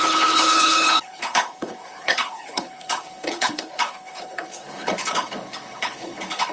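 Light wooden knocks and clatter of plywood wardrobe panels being lifted and stood upright on a concrete floor, irregular taps and clunks. A steady mechanical hum cuts off suddenly about half a second in.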